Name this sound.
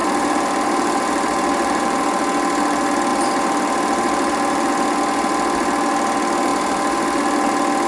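film projector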